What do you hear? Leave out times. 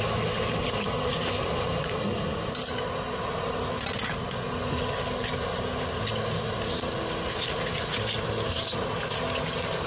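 A spoon stirring and scraping a thick gochujang seasoning paste in a bowl.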